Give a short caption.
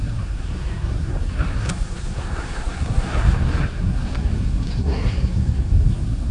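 A hippopotamus wading into a waterhole.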